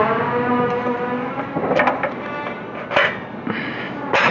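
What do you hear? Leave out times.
Hand hacksaw cutting through a metal tube held in a vise.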